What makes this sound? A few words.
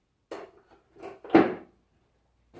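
metal tools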